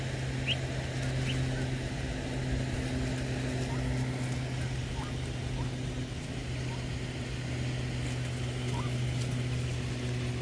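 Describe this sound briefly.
Muscovy ducklings giving short, high peeps now and then while they peck at feed, over a steady low hum.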